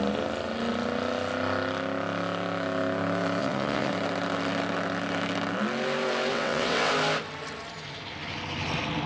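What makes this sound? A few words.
race car engine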